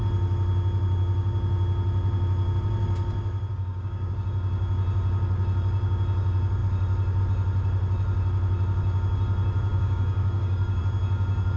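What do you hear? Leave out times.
EMD SD40-3 diesel-electric locomotive running steadily as it pulls up the grade.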